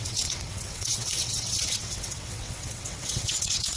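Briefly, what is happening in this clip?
Small fire of dry twigs and kindling crackling, with scattered sharp pops.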